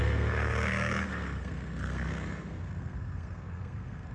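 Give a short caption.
Amtrak passenger train passing close by.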